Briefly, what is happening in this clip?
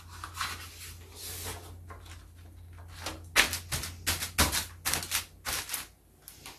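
Paper rustling and sliding as a sheet of thick paper is laid into a metal baking tray.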